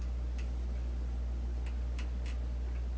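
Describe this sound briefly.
Steady low hum with a scattering of faint, irregular clicks and ticks from hands working a steel needle and waxed flax thread through a pre-punched stitching hole in leather.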